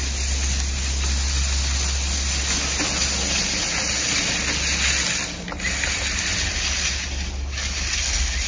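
Steady hissing rustle with a low rumble underneath as a 1:10 scale RC crawler drives through thick grass and brush; the hiss dips briefly twice in the second half.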